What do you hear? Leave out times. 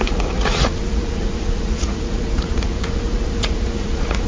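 Trading cards being slid by hand into rows of cards in a plastic storage box: scattered soft taps and short rustles.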